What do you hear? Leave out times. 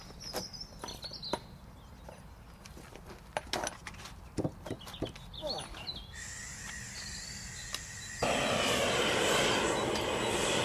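A few sharp clicks and knocks of handling.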